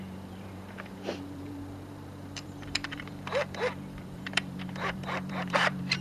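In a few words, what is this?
metal bracket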